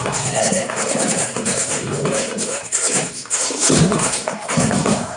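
Pencil writing letters on sketchbook paper: faint, quick scratching strokes of the graphite on the page.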